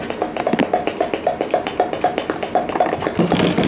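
A rapid run of light clicks or taps, about five a second.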